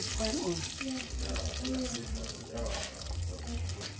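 Red palm oil poured in a steady stream into a large aluminium cooking pot, a continuous pouring and splashing sound.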